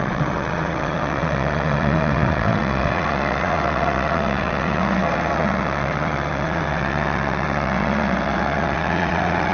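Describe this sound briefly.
Massey Ferguson 385 tractor's four-cylinder diesel engine running hard under heavy load, hauling a trolley piled with sugarcane.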